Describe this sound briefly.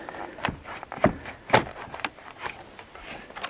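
Irregular light clicks and knocks of hands working the side mirror loose from a car door: plastic and metal mirror and trim parts being handled.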